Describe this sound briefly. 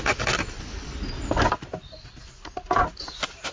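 Rustling and scattered cracks.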